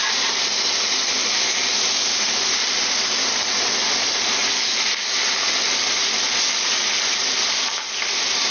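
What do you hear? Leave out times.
Turkey legs searing in hot oil in a stainless steel braising pan: a loud, steady sizzle as the meat browns, with a couple of brief clicks.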